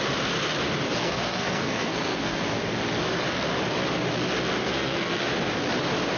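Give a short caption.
Ice speedway motorcycles racing in an indoor arena, their engines running under a steady wash of crowd noise that fills the hall.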